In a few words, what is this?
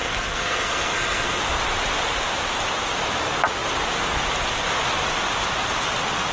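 clay bowl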